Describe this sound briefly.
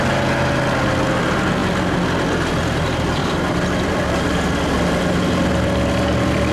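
Engine of a 6x6 ZIL 131 off-road trial truck running under load as it crawls over rough ground, its revs falling and rising.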